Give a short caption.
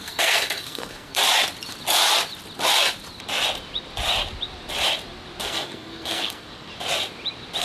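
Broom sweeping a packed-dirt yard.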